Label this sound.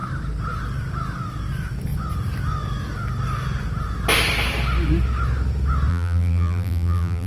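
animal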